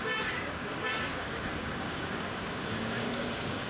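City street traffic running steadily, with two brief toots about a second apart near the start.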